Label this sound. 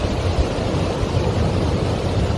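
ambient noise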